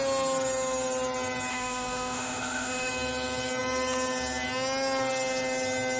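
Table-mounted router running a drawer-pull (finger-grip) bit as it cuts a recess into the edge of a pine board: a steady motor whine with a slight shift in pitch about five seconds in.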